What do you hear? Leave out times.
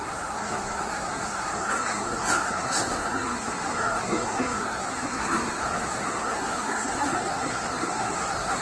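Passenger coach of a locomotive-hauled Mugunghwa train running, heard from inside at its rear window.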